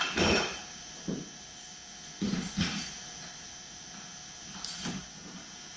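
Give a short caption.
Scattered knocks and clunks of Thule roof-rack cross bars being handled and set on a van's metal roof.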